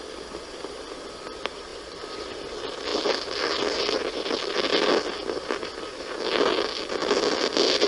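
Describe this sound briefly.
Ultrasonic refrigerant leak detector's output: a crackling static hiss as its probe is held at a leaking copper coil tube, the sign of refrigerant escaping from the leak.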